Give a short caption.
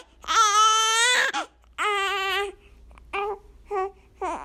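Baby crying in a series of high wails, some long with a wavering pitch, others short and broken off, with brief catches of breath between them.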